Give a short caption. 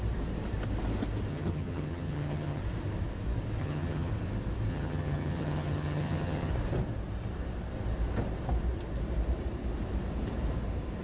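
Freight train cars, enclosed autoracks among them, rolling steadily past at a grade crossing: a loud, continuous rumble of steel wheels on the rails with some clacking.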